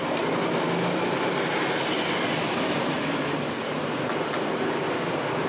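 A steady rushing background noise, swelling a little about two seconds in. A few light clicks as wire connectors are pushed onto the sockets of the amplifier's circuit board, two of them close together near the end.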